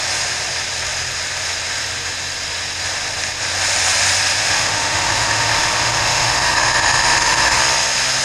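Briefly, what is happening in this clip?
Motorcycle riding at road speed, heard from a helmet camera: steady wind rush over the camera with the engine's hum underneath.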